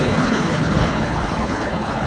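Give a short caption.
VMZ-5298.01 trolleybus running: the steady hum of its electric drive over road noise, swelling and fading slowly.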